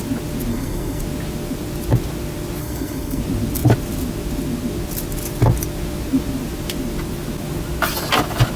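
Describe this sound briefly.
Light metal clicks and taps of needle-nose pliers and a thin steel pushrod wire being handled.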